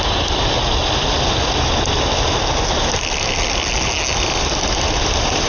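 Steady rush and ripple of a flowing creek.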